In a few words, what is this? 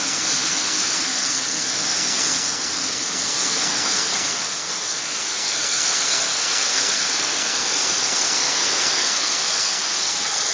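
steam locomotive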